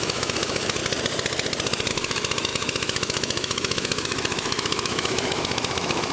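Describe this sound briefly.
Small engine-driven rice thresher running steadily, its engine and threshing drum making a continuous rattling machine noise.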